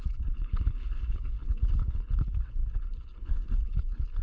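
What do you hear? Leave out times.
Mountain bike rolling fast down rocky singletrack: tyres running over dirt, leaves and stones, with the bike rattling and knocking irregularly over bumps, and wind buffeting the microphone as a low rumble.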